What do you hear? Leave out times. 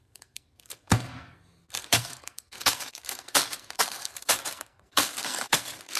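A Lego set's cardboard box being opened by hand: sharp cracks and tearing as the box tabs and flaps give.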